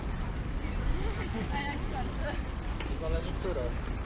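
Outdoor ambience of passing pedestrians: snatches of their conversation come and go over a steady low rumble.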